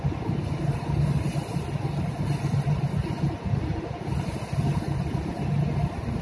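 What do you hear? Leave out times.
Steady low rumble of a ship's machinery heard in the galley at sea.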